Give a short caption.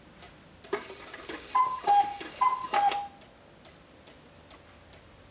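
Vintage cuckoo clock ticking steadily.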